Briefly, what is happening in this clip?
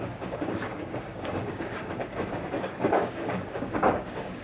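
Washing machine running, a steady mechanical rumble and hum.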